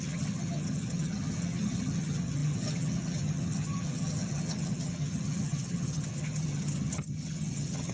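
Steady low rushing noise of floodwater running down a flooded street. A single sharp click comes near the end.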